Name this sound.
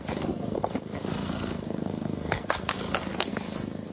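cat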